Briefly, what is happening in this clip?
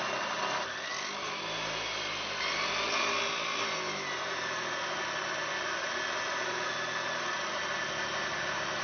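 A 14-inch (355 mm) abrasive cutoff wheel on a chop saw grinding through a solid round metal bar, a steady loud cutting noise over the saw's running motor.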